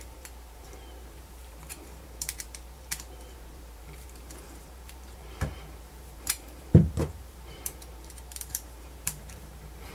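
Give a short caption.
Irregular small clicks and ticks of a thin screwdriver turning a small metal screw into a hole in a 3D-printed plastic battery adapter.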